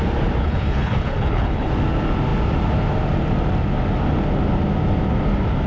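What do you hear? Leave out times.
Steady rumble of wind and road noise from riding along a street on an open vehicle, heaviest in the low range, with wind buffeting the microphone.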